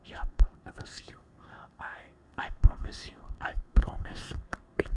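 A man whispering close to the microphone, with small sharp clicks between the words.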